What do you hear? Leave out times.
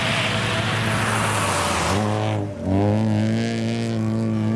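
Daihatsu Charade 4WD rally car's engine at high revs with a loud hiss of studded tyres on the icy road.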